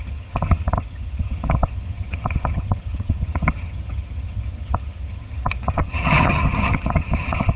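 Footsteps crunching in snow, uneven steps roughly one a second, with a longer scraping rustle about two-thirds of the way in.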